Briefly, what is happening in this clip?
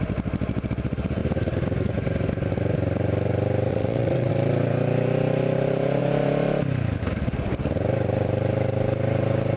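Kawasaki Ninja 650R parallel-twin engine heard from the rider's seat while riding.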